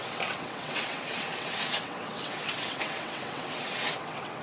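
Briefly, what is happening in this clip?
Close-up hand-eating sounds: fingers squishing and mixing rice and fish on a steel plate, with chewing, over a steady background hiss.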